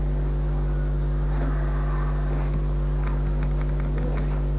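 Steady low electrical mains hum with background hiss. A few faint clicks and faint, indistinct voices come through in the middle.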